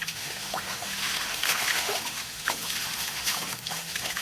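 Water splashing and trickling in irregular bursts as caught roach and bream are released back into shallow pond water, with the fish flicking at the surface.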